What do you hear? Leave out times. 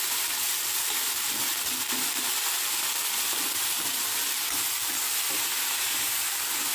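Cubed brinjal sizzling as it fries in hot oil in a kadhai, with a steady hiss, while a steel spatula stirs it.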